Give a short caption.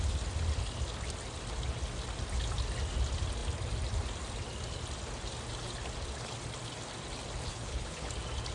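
Steady rain falling.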